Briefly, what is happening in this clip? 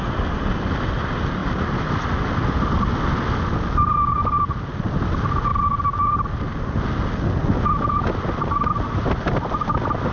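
Wind rushing and buffeting over the microphone during a tandem paraglider flight.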